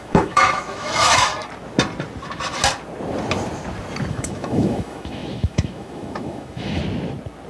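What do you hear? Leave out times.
A spoon scraping and knocking against a mixing bowl and a metal loaf pan as thick bread batter is scooped into the pan.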